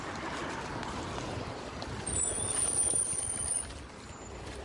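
NefAZ 5299 low-floor city bus pulling in to a stop: a steady low engine and road rumble, with thin high-pitched brake squeals about two seconds in and again near the end as it slows.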